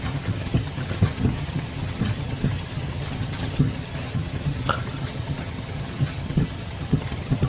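Soft low thuds, two or three a second at an uneven pace, over a faint steady hum, like a heartbeat-style pulse.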